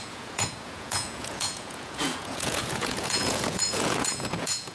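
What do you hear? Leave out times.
Hand hammer forging a red-hot steel knife blank on an anvil.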